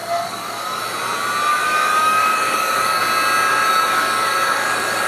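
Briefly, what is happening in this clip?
Handheld heat gun switched on with a click.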